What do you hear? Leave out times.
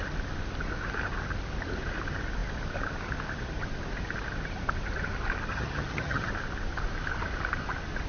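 Inflatable kayak being paddled: faint, continuous splashing and dripping from the paddle blades in the water, swelling and easing with the strokes, over a low, steady rumble.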